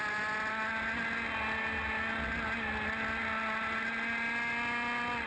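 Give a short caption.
IAME X30 125cc two-stroke kart engine heard onboard at racing speed.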